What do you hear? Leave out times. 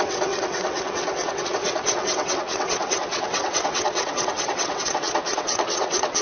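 Graphtec CE-5000 cutting plotter running as its tool carriage works across the paper.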